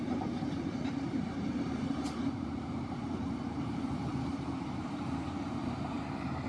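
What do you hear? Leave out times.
Heavy diesel earthmoving machinery running steadily under load.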